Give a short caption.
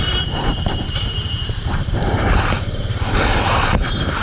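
Roadside vehicle noise: a steady low engine rumble, with road noise that swells and fades several times as vehicles pass.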